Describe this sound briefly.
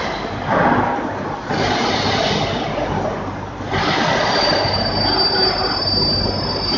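ALLES ALPD1540 high-speed CNC plate drilling machine running and drilling metal plate.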